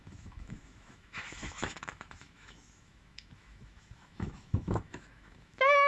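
A picture-book page being turned by hand, a papery rustle about a second in, with a few small handling sounds after it. Near the end a woman's voice holds one long, high, steady note.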